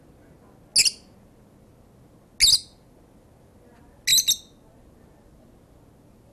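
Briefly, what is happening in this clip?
Rosy-faced lovebirds giving loud, short, shrill chirps one at a time.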